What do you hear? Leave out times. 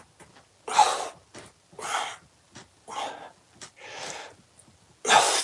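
A man breathing hard in rhythm with bench dips.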